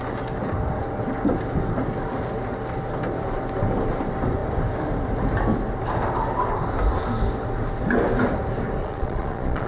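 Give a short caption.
A church congregation rustling and shuffling as people get to their feet and turn to a passage in their Bibles, with scattered soft knocks over a steady hum.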